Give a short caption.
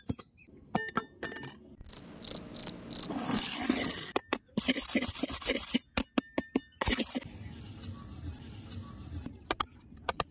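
A metal blade scraping and cutting into damp sand, heard as a string of sharp clicks and scrapes with short pauses.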